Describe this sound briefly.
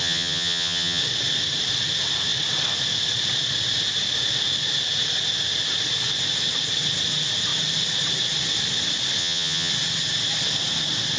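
Steady, unbroken, high-pitched drone of insects, typical of a cicada chorus in the trees.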